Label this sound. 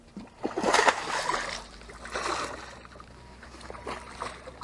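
fish splash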